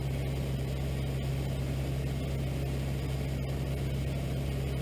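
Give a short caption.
Jodel D112 light aircraft's four-cylinder piston engine and propeller running steadily at cruise, a constant low hum heard from inside the cockpit.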